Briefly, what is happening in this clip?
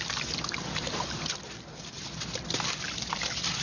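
A soaked sand-cement block being squeezed and crumbled by hand in a basin of water: gritty crunching with many small crackles, and wet sloshing and trickling as the pieces drop back into the water.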